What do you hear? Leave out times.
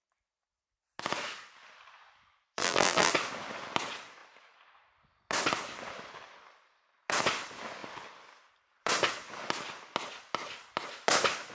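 A 24-shot firework cake firing.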